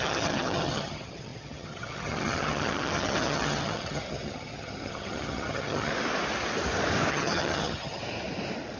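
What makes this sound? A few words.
lake waves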